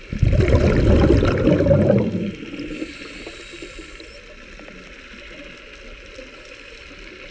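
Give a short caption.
Underwater sound of a scuba diver's breathing.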